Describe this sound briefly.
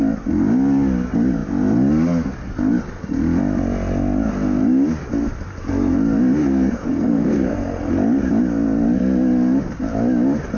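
Husqvarna enduro dirt bike engine being ridden hard on rough singletrack, its revs rising and falling constantly as the throttle is opened and rolled off, with short dips between bursts.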